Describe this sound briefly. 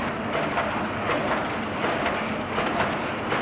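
Steady, dense clattering and hissing of a paper milk-carton forming and filling machine at work.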